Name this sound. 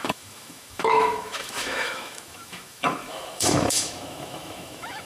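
cookware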